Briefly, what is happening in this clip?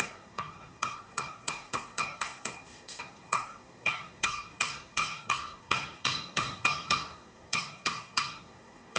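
Hand hammer striking red-hot steel on the anvil horn to bend a scroll, each blow ringing off the anvil.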